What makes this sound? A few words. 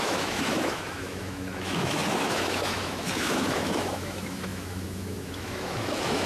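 waves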